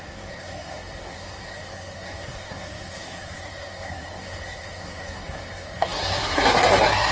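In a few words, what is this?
car engine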